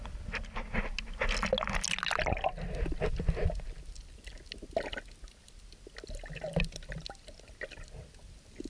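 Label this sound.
water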